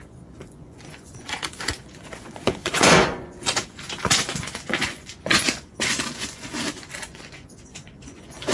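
Handling noises: a run of clicks, knocks and rustles, the loudest a sharp knock about two and a half seconds in.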